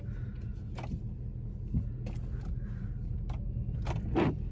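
Pickup truck's engine running low and steady, heard inside the cab as it crawls over a rough dirt trail, with scattered clicks and knocks from the cab and one louder clunk near the end.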